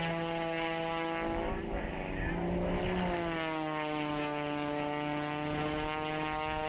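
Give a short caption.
Propeller engines of a Pitts Super Stinker and a Beech Debonair droning as the pair fly past in close formation.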